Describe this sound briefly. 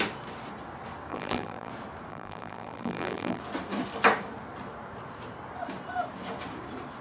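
Month-old puppies moving and playing about a wooden pen floor strewn with shavings: scattered scrapes and rustles.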